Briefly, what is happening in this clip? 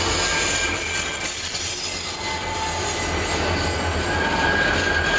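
Diesel freight train passing close by.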